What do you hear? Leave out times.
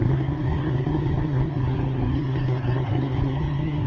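A 1976 Suzuki RE5's 500cc single-rotor Wankel engine idling steadily.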